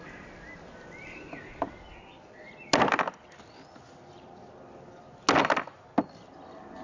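Hatchet chopping into a cooked beef rib on a wooden stump block: two heavy chops about two and a half seconds apart, with lighter knocks before and after.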